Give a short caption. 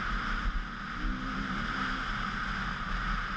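KTM EXC 350 four-stroke single-cylinder dirt bike engine under hard riding, revs rising and falling repeatedly as the rider works the throttle and gears.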